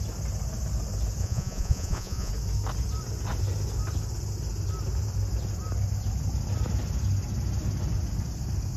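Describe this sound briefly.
Steady high-pitched insect chorus.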